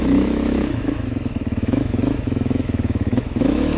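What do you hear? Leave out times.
Beta 430RR four-stroke single-cylinder dirt bike engine being ridden, its revs rising and falling with the throttle.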